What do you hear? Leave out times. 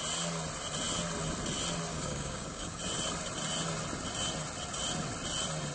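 TVS 50 moped's small two-stroke single-cylinder engine running steadily on its stand.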